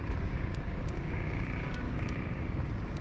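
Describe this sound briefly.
City street ambience: a steady low rumble of road traffic, with scattered short high ticks and a few brief chirps.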